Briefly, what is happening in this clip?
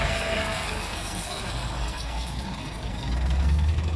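Massey Ferguson tractor's diesel engine running loud and steady.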